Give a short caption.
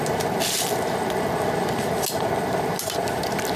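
Water boiling in a large aluminium wok, with splashing and dripping as whole eels are lifted out with metal tongs. Sharp clicks of the tongs against the pan come several times.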